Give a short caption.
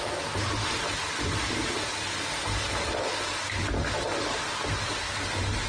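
Diced carrots and vegetables frying with a steady sizzle in a metal pot while a wooden spatula stirs them, scraping and knocking lightly against the pot.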